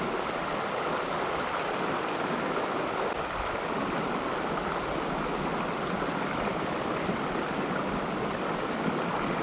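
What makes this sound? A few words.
creek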